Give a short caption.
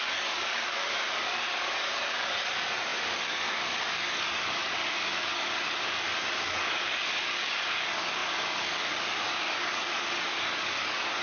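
Kohler 135 kW standby generator set's Cummins G-855 natural-gas engine running steadily at constant governed speed while producing power.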